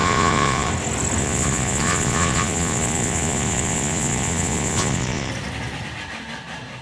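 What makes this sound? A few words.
bandsaw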